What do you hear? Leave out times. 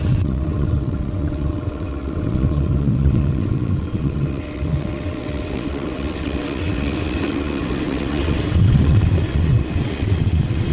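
Electric multiple-unit train moving off from a station platform, a steady low rumble with a faint hum.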